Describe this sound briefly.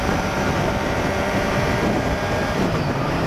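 Motorcycle engine running at highway speed under heavy wind rush on the helmet microphone.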